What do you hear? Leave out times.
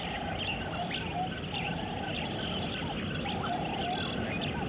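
Dense outdoor chorus of many birds chirping and calling.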